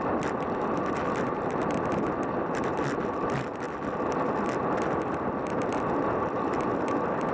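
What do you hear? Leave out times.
Steady rush of wind and tyre noise on a road bicycle's camera at about 30 mph.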